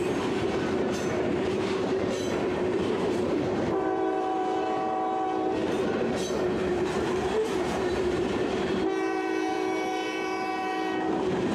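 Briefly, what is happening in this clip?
Diesel locomotive horn sounding the grade-crossing signal, long, long, short, long, over the steady rumble and wheel clatter of a moving train.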